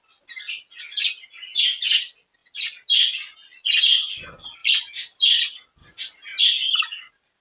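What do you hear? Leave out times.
Budgerigars chirping and chattering in short, high bursts.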